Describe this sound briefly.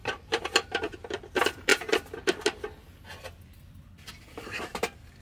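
Thin wooden slat boards clacking and knocking against each other and against a hard black storage box as they are laid on it one by one to form a lid, in quick clusters of sharp clicks.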